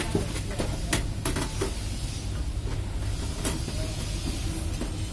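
Steel side panel of a PC tower case being fitted and slid shut by hand: a quick series of light metal knocks and clicks in the first two seconds, one more a little later, over a steady low rumble.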